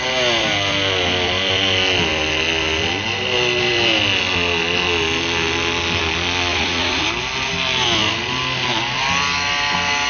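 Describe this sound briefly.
INGCO CMLI2001 20V cordless oscillating multi-tool running at turned-up speed, its blade cutting through the hard husk of a Monthong durian.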